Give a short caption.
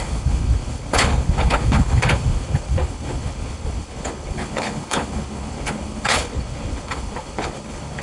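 Irregularly spaced sharp clicks and knocks, about a dozen.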